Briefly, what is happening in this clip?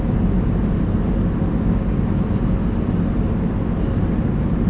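Mushrooms and garlic frying in butter in a pan, a faint sizzle over a steady low rumble.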